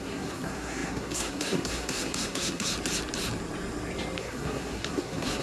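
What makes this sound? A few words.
spray bottle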